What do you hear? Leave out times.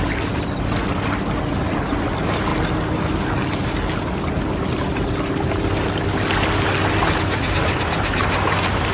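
Flowing water trickling and washing steadily, with a faint low hum underneath.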